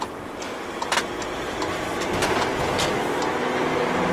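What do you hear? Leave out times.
In-cab sound of a MAN TGE van's 2.0-litre four-cylinder turbodiesel on the move.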